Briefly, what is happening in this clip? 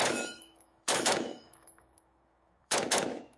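Desert Tech MDR-X bullpup rifle firing a fast string of about twenty shots, some coming in quick runs and others spaced out.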